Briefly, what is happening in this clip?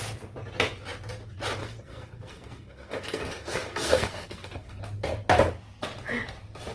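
Cardboard figure box and clear plastic blister tray being handled and opened: irregular taps, scrapes and rustles as the box is turned over and the plastic tray is slid out.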